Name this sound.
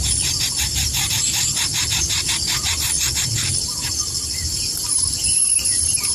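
insects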